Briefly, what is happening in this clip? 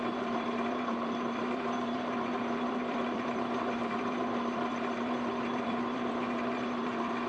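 Metal lathe running steadily with a constant hum.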